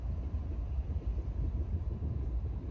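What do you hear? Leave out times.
CSX diesel-electric freight locomotives passing close by.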